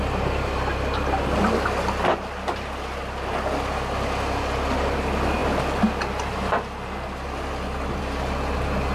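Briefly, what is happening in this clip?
A boat's diesel engine drones steadily.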